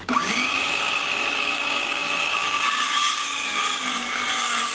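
Cordless circular saw starting up with a quick rising whine, then running steadily as it cuts through a wooden board.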